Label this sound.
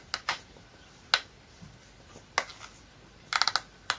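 glue gun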